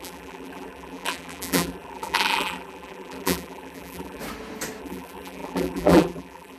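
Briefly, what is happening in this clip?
Unpacking a new tower PC case: clicks and sharp knocks as its metal side panel is taken off and laid on the table.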